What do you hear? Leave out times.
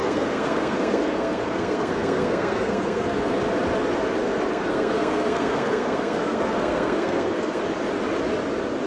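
Steam locomotive 34046 Braunton, a rebuilt Bulleid West Country class pacific, drawing a passenger train past.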